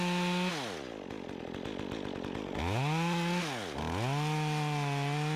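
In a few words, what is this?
chainsaw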